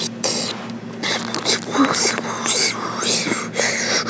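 A person whispering close to the microphone: a run of breathy, hissing bursts with no clear voiced words.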